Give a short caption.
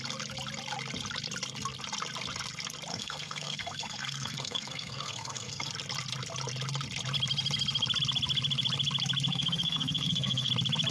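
Trickling water runs throughout.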